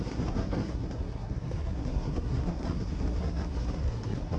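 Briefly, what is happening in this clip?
Wind rushing over a helmet-mounted camera's microphone on a motorcycle at highway speed, steady and loud, with engine and road noise mixed in underneath.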